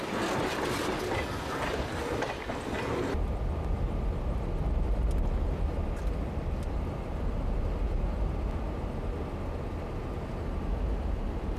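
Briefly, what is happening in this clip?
Freight train tank cars rolling past at close range, their steel wheels running on the rails.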